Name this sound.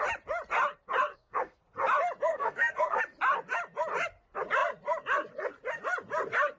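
dog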